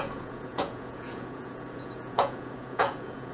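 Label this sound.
utensil on pot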